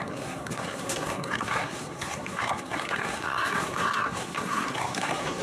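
Waterfowl calling with short honks, three in quick succession a bit past halfway, over a steady crackle of rustling and splashing from a grizzly bear foraging through wet, marshy grass.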